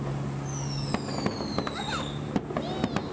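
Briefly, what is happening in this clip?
Fireworks display: aerial shells bursting in a string of sharp bangs and crackles.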